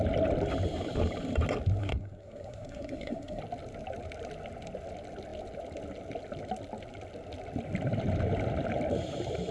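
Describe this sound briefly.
Scuba regulator breathing heard underwater: exhaled air bubbles out in three long gurgling, rumbling surges, and a short hiss comes with each inhalation.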